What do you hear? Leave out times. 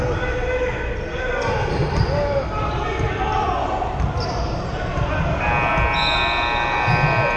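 Basketball game in a gym: the ball bouncing on the hardwood floor and sneakers squeaking, with players' and spectators' voices. Everything echoes in the large hall.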